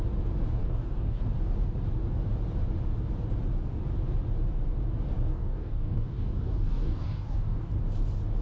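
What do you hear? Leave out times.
Steady low rumble of a car's tyres and engine on a wet road, heard from inside the cabin.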